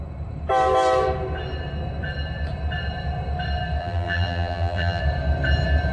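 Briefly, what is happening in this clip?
Norfolk Southern diesel freight locomotive approaching and passing close by, its engine rumble growing louder as it nears.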